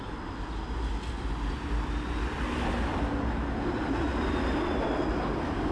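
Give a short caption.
A TTC streetcar running along its track.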